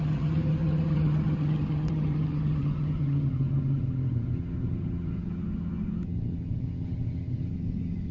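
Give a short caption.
Honda Civic Type R FN2's K20 four-cylinder engine running through a loud aftermarket Invidia exhaust, heard from inside the cabin.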